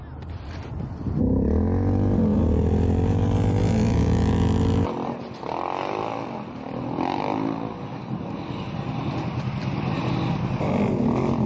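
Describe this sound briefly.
ATV engines running and revving.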